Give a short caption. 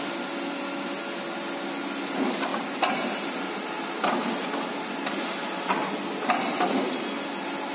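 Hydraulic CNC mandrel tube bender running through a multi-bend cycle on a tube: a steady hum from its hydraulic drive.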